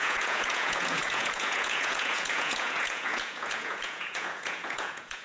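Audience applauding, the dense clapping thinning out to a few scattered claps that stop about five seconds in.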